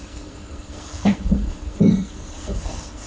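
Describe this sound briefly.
Charcoal stick scratching faintly on drawing paper.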